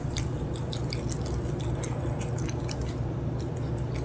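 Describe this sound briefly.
A cat eating from a ceramic bowl, with many small, irregular chewing clicks over a steady low hum.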